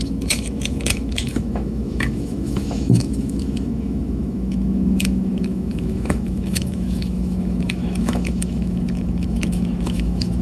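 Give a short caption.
Scattered sharp clicks and taps of hard plastic as the body and battery of a Tomy Emily battery-powered toy engine are handled and fitted together.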